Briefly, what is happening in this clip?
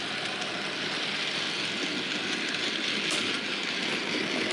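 Model railway goods train, a small tank locomotive hauling a few wagons, running along the track.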